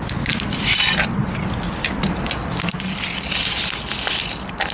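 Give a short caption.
Small metal clinks and a crinkling rustle from a steel camping mug and cookware being handled while coffee is prepared in the mug. Scattered sharp clicks come through.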